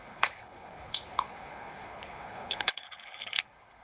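Cooking oil bottle and deep fryer being handled while topping up the oil: a few sharp clicks and taps over a steady background hiss. About three seconds in, the background briefly drops out, leaving a thin buzz.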